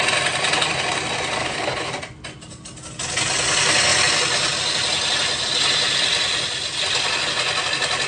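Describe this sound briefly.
Wood lathe running while a gouge cuts into a spinning walnut bowl blank.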